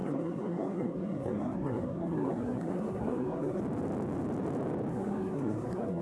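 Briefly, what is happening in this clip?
Steady, loud rumble of wind buffeting the microphone in open ground.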